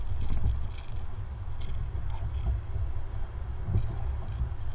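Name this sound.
landing net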